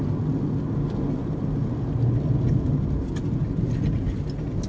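Steady engine and road noise of a moving car heard from inside the cabin, a low even drone, with a few faint clicks.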